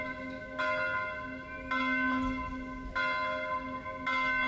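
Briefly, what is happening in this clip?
A single church bell tuned to C (Do4), cast by Carlo Chiappani of Trento in 1906, swung full circle in the Tyrolean style and ringing alone.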